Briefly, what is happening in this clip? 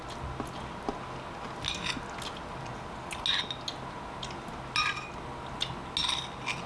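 Metal spoon clinking and scraping against a ceramic bowl as fried rice is scooped out: a soft scrape early.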